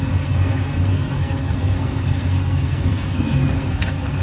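A steady low hum with a faint click about four seconds in.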